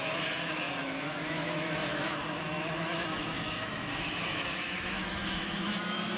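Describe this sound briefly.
Engines of several racing karts running together as the pack laps the circuit, their overlapping pitches rising and falling as the karts accelerate and lift off through the corners.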